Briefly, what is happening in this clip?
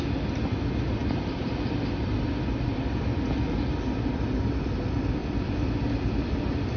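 Steady cabin drone of an Airbus A321 airliner in flight, the engines and rushing air heard from inside the passenger cabin, low and even throughout.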